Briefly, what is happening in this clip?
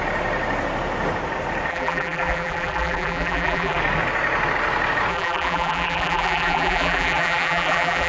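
Heavy diesel trucks running on a mountain road, in several short takes. In one take an engine's pitch rises several times in steps as it pulls away.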